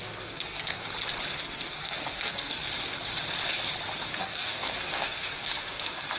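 Shallow river water running steadily, with scattered small splashes of feet as several people wade through it.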